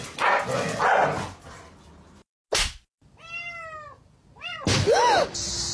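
Kitten meowing: one drawn-out mew that rises and falls, then a couple of shorter ones. Before it come scuffling noises and a single sharp thunk, and a steady whir starts near the end.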